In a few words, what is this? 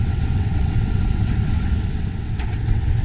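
truck engine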